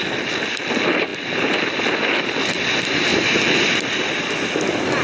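Wind buffeting the microphone: a steady rushing noise that swells and dips.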